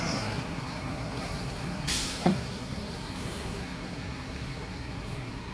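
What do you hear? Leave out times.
City buses pulling away and driving past one after another, their engines making a steady low rumble.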